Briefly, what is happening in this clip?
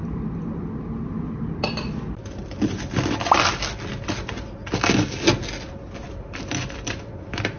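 A ceramic knife sawing through crisp toast on a wooden cutting board: a run of crackly crunching strokes.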